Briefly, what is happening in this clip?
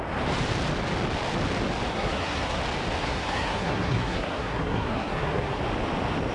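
Steady, loud wind rushing over a helmet-mounted camera's microphone during descent under an open parachute, with the hiss thinning briefly a few times.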